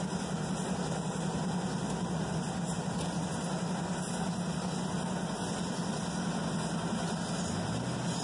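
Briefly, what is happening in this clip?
Norfolk Southern freight train's diesel locomotives running steadily under power, mixed with road noise from a car pacing alongside.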